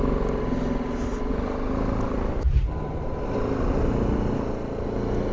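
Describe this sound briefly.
A BMW G 310 GS motorcycle's single-cylinder engine running steadily while riding, over a low rumble.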